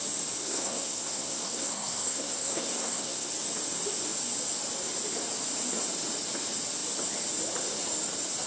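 Railway station ambience: a steady high hiss over a low, indistinct rumble, as an ITX-Cheongchun electric train moves slowly through the tracks some distance off.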